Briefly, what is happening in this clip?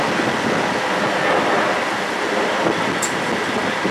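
Heavy piling machinery running steadily, a crawler crane and a hydraulic drilling rig, with metallic clanks and knocks throughout.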